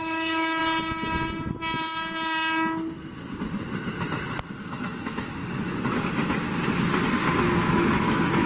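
KRL Commuter Line electric train sounding its horn in two blasts, a long one and a shorter one with a brief break between them. It then passes close by with its wheels clattering over the rails, growing louder toward the end.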